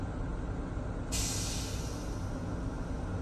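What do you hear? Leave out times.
Metro-North M7 railcar toilet flushing.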